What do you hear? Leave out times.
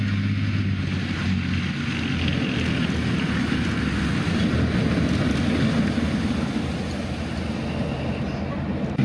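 Armoured military vehicle's diesel engine running as it drives, its note stepping up and down in pitch.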